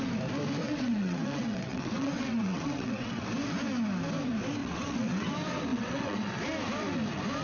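Several radio-controlled racing boats' small engines running at high revs together, the pitch of each rising and falling again and again.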